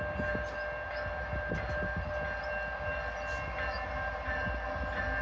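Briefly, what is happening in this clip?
CN freight locomotive's air horn sounding one long, steady multi-note chord as the train approaches in the distance.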